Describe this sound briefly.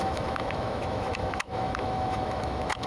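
Steady rushing cabin noise inside the Shanghai Maglev travelling at speed, with a steady high hum.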